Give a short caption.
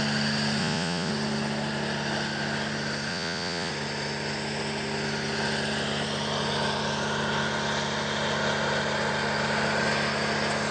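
A large engine running steadily at constant speed.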